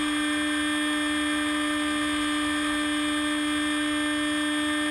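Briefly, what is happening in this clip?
Hawk Sky RC plane's electric motor and propeller whining steadily as heard from a camera on the plane.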